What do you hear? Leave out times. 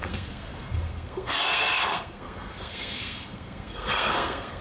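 Hard breathing from a gymnast straining through a skin-the-cat on gymnastics rings.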